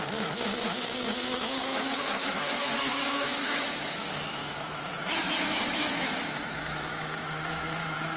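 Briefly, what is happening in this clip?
Nitro glow engine of a Kyosho Inferno NEO ST 3.0 RC truggy running as the car is driven, its pitch rising and falling as the throttle is worked, with several loud bursts of hard acceleration.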